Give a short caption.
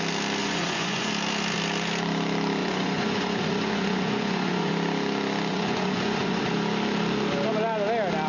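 Engine of work machinery running steadily throughout.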